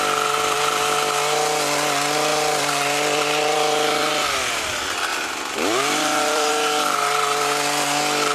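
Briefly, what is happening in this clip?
Handheld petrol hedge trimmer's small engine running steadily at high revs.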